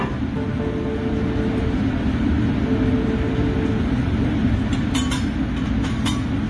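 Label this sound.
spatula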